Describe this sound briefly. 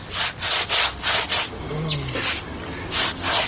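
Damp sponge rubbed back and forth over fresh rapid-set mortar patching on concrete steps, a gritty scrubbing in quick, irregular strokes with a few longer, louder sweeps. The sponge is smoothing the patch and knocking off the rough surface.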